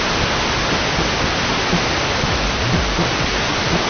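Steady FM receiver hiss from an RTL-SDR tuned in wideband FM to 68.45 MHz, with only faint traces of the station's audio underneath: the sporadic-E signal from Radio Gomel FM has faded down into the noise.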